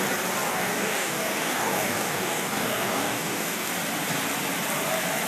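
Indoor water fountain splashing in a steady, even hiss, with faint voices of people in the background.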